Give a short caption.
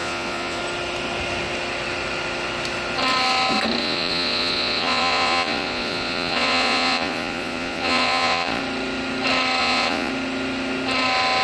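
Kitagawa S1243-28 rotary cylinder running on a test stand.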